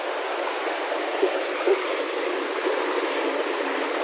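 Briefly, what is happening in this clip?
Steady rushing of stream water along a forest trail.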